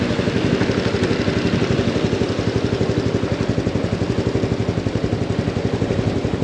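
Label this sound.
motorcycle engine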